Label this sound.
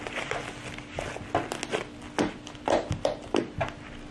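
slime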